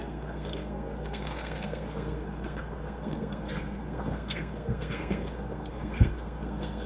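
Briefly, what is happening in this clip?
A person eating a turkey hoagie close to the microphone: chewing, with many short, sharp, irregular clicks over a steady low hum.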